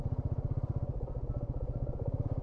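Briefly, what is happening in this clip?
Motorcycle engine running while riding, with a steady, even exhaust beat.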